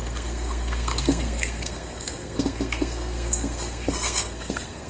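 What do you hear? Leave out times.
Close-miked chewing and biting of food, with scattered small clicks, over a steady low hum.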